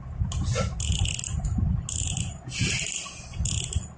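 Fanshun FK1000 spinning reel's front drag knob being twisted by hand to take off the metal spool: a series of about six short scraping rasps over low handling rumble.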